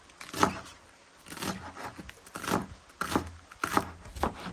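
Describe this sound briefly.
Kitchen knife chopping green onions on a wooden cutting board: a run of sharp knocks as the blade strikes the board.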